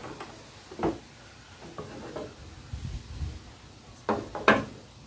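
A hard plastic boat stand handled on a wooden slatted table: faint rubbing and handling noise, then a few sharp knocks near the end, the loudest at the very end.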